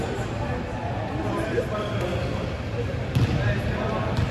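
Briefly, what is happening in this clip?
Indoor volleyball play in a large sports hall: players calling and shouting.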